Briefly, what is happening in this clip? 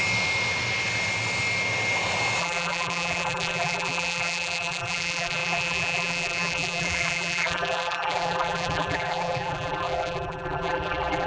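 Aermacchi MB-339 jet trainer's single Viper turbojet running on the ground, a steady high-pitched whine over engine rumble.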